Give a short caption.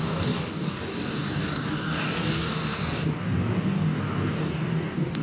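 Steady low rumble of road traffic, with a few short, faint high ticks scattered through.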